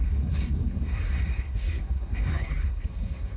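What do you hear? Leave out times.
Ballpoint pen scratching across paper in a series of short strokes, as numbers are written and grid lines are drawn.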